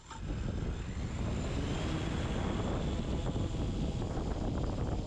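DJI Mavic Air 2 quadcopter's motors and propellers spinning up from rest within the first half second, then running steadily on the ground as a heavy low rumble with a faint thin high whine on top.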